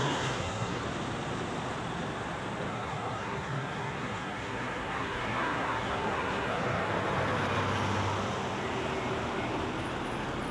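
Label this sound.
road traffic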